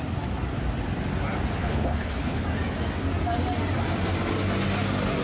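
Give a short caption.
People talking over the table, with a steady rumble of passing road traffic underneath and a few short clicks.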